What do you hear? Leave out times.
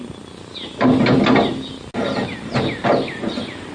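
Pickup truck engine cranking and catching.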